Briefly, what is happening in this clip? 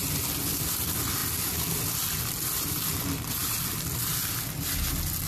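Plastic bag worn over a hand crinkling and rustling with many small crackles as a chicken piece is pressed and turned in a bowl of flour and cornflour coating.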